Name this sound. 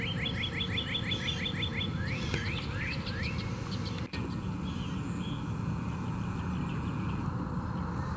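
bird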